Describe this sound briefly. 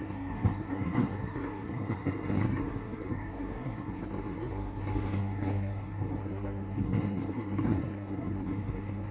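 Dieci 70.10 telehandler's diesel engine running steadily while the boom is raised, with uneven swells in loudness.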